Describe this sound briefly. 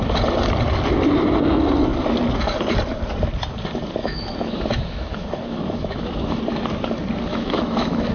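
Mountain bike ridden over a dirt trail: tyres rolling over the ground and the bike rattling over bumps, with frequent clicks and knocks.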